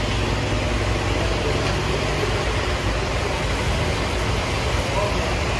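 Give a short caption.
Large diesel bus engine idling steadily, a continuous low rumble, with faint voices in the background.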